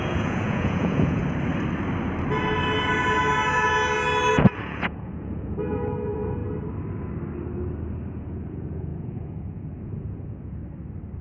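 Road traffic noise with a vehicle horn honking steadily for about two seconds. Two sharp knocks come right after it, then a shorter, fainter honk about five and a half seconds in, and steady traffic noise follows.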